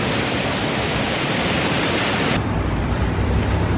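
Steady rush of ocean surf breaking on a sandy beach. It cuts off abruptly about two and a half seconds in, giving way to a quieter low steady rumble.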